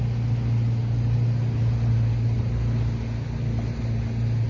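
Motorboat engine running steadily as the boat moves, a low even hum, with wind and water noise over it.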